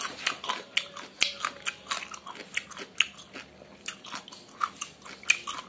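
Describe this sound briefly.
A person biting into and chewing a raw young papaya stem, crisp crunching with many sharp crackles.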